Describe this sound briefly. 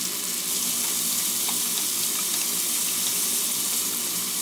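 Sliced onions and broccoli sizzling loudly as they are sautéed in butter in a nonstick frying pan.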